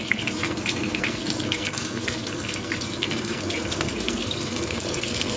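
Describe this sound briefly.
Oil sizzling steadily as fish-stuffed eggplant slices shallow-fry in a nonstick pan, with a few faint spattering ticks and a steady low hum underneath.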